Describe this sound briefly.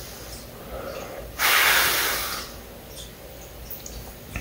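A person blowing air onto a freshly cleaned laptop CPU to dry it.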